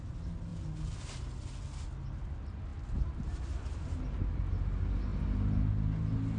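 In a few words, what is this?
vehicle engine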